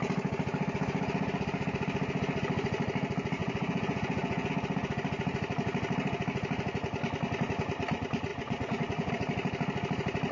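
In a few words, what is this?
gasoline engine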